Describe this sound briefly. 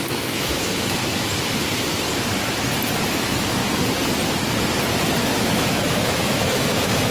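Steady rushing of river water over falls and cascades, growing gradually louder.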